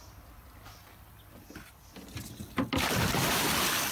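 An alligator gar thrashing at the surface: after a quiet start, a sudden loud burst of splashing water about three seconds in.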